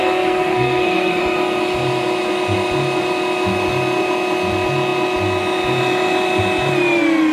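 Electric meat grinder's motor running with a steady whine while it grinds Orbeez water beads. Near the end its pitch falls as the motor slows down.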